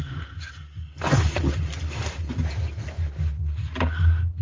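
Handling noise from a gloved hand and a fog light bulb being held and moved under the car: a few brief rustles and light scrapes about a second in, near two seconds and near four seconds, over a low steady hum.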